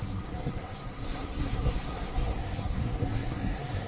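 Jet formation of Aermacchi MB-339 trainers passing at a distance: a steady low rumble from their turbojet engines, swelling and fading in gusts, with faint steady whining tones above it.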